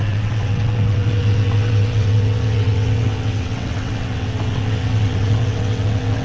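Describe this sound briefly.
Mini buggy's engine running at a steady pitch while the buggy drives along, a strong low hum that hardly changes.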